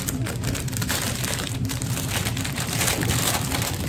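Gift wrapping crinkling and rustling as it is unwrapped by hand, in a run of irregular crackles.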